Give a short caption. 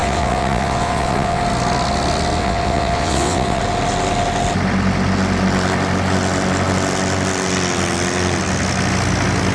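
PistenBully snowcat's 2.4-litre Mercedes diesel engine running while the machine pushes snow with its front blade.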